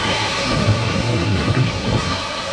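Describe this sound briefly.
A fire-fighting water tanker truck's engine and water pump running steadily with a high whine while its roof cannon sprays water.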